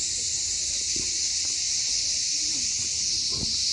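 Steady, high-pitched chorus of cicadas in the trees, with a few faint footsteps on stone paving beneath it.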